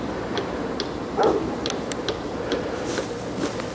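Light ticking: a regular run of short, sharp clicks, about two a second, with a brief low sound about one and a half seconds in.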